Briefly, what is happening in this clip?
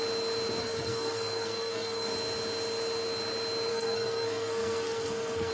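Bissell vacuum cleaner running with a steady motor whine.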